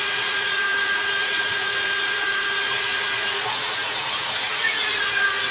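Bench-clamped electric drill spinning a wire wheel, with a small steel pendant held against it. The motor runs with a steady whine whose pitch shifts briefly a couple of times in the second half as the piece is pressed on and eased off.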